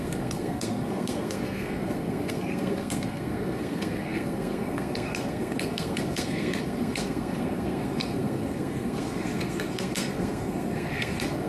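Woodpecker tapping and pecking at tree bark: irregular sharp taps, a dozen or more, unevenly spaced, with no steady drumroll. A steady low rumble runs underneath.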